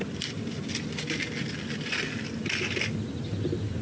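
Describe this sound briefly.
Scattered light clicks and rattles of metal fishing tackle handled by hand: a large snap swivel being fitted onto thick monofilament line. A steady low rumble runs underneath.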